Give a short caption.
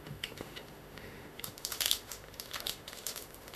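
Foil wrapper of a Pokémon booster pack crinkling in the hands as the pack is gripped to be opened.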